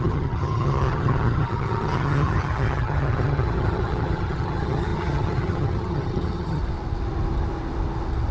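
Huck Cycles Stinger 3000 electric moped on the move, its motor giving a thin steady whine that sinks slightly in pitch as the bike eases off from about 18 to 16, under heavy wind rumble on the microphone and tyre noise.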